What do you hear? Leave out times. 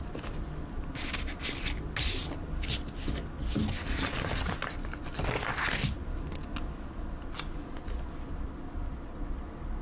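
Stickers being peeled off a backing sheet with tweezers and pressed onto paper planner pages: several short bursts of paper peeling and rustling, with small clicks and taps between them.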